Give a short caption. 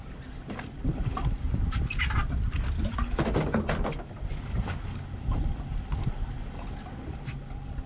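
Wind and water noise on a boat drifting at sea, under a steady low hum.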